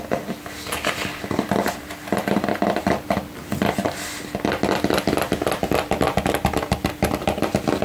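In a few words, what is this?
fingernail scratching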